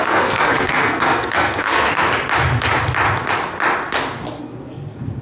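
A small audience applauding, the clapping thinning out to a few scattered claps and dying away about four seconds in.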